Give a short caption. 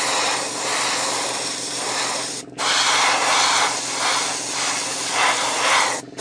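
Airbrush spraying paint onto a model in long passes.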